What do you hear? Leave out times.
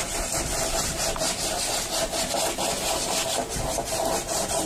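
Wooden sofa frame being sanded by hand: quick, even back-and-forth rubbing strokes over the wood panel.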